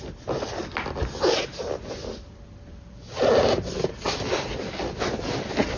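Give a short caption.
Irregular rustling and scraping handling noises of packaging and new basketball shoes being unboxed and handled, in uneven bursts with a couple of short lulls.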